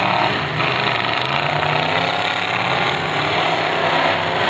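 Several demolition derby cars' engines running together at varying throttle, a loud steady mix of engine noise.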